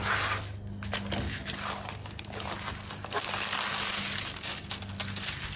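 Crinkling of a diamond painting canvas's clear plastic cover film as it is handled and flattened by hand, in several irregular rustles, the loudest a little past halfway.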